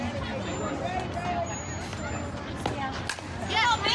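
Background chatter from spectators, then a sharp crack of a softball bat hitting the pitched ball a little over three seconds in, just after a smaller click. Spectators break into loud cheering and shouting right after the hit, near the end.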